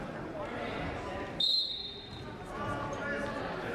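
Referee's whistle: one short, sharp blast about one and a half seconds in, signalling the start of a wrestling bout. People talk in the background of the echoing gym.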